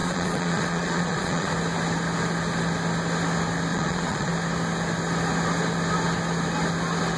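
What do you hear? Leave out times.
Steady cabin noise of a jet airliner taxiing with its engines at idle, a constant low hum under an even rushing sound heard from inside the cabin.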